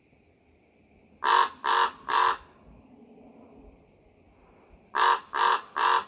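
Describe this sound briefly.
Raven calling.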